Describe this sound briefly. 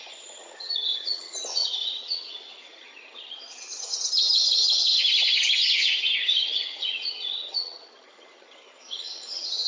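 Birds singing.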